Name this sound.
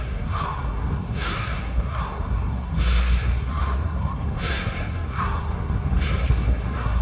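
breathing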